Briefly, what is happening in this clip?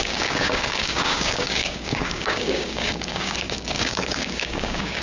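Aluminium foil and a disposable foil pan crinkling and rustling, with scattered handling sounds as a smoked chuck roast is gripped and pulled apart by gloved hands.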